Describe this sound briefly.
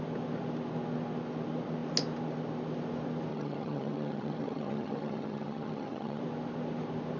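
Steady machine hum in a small workshop, broken by a few sharp clicks of side cutters snipping zip ties off the motorcycle's brake line and wiring.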